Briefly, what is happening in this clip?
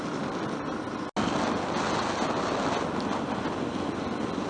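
Yamaha XT600E single-cylinder motorcycle engine running under way with wind rush.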